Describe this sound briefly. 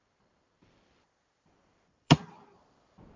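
A few sharp clicks or taps.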